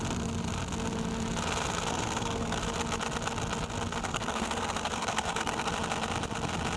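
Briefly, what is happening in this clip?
RC Logger NovaX 350 quadcopter's electric motors and propellers whirring steadily in flight, picked up by a camera mounted on the drone itself. The pitch shifts slightly a couple of times as the throttle changes.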